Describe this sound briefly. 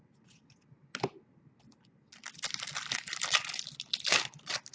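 Foil wrapper of a trading-card pack being torn open and crinkled in several bursts, with a few sharp clicks as the cards are handled.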